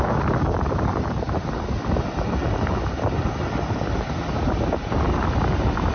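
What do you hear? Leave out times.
Wind buffeting the microphone, a flickering rumble over the steady wash of ocean surf breaking along the shore.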